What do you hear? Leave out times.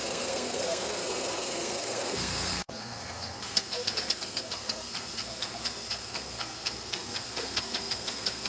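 Live-steam model of a Great Northern S-2 locomotive (Aster, gauge 1) running past with a fast, even beat of exhaust chuffs over a steady hiss of steam.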